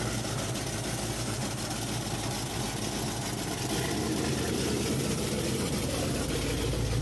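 1967 Pontiac GTO's V8 idling steadily. It grows louder about three and a half seconds in, then stops abruptly near the end.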